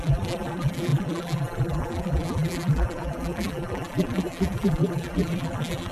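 Steady outdoor noise: an even hiss with a choppy low rumble and buffeting, and one brief louder thump near the end.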